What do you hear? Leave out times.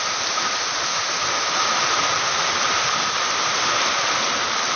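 Rain shower falling steadily, an even hiss that neither swells nor breaks.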